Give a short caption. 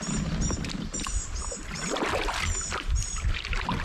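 Light knocks and water sounds from a fishing kayak's hull and gear as the angler sits and fishes.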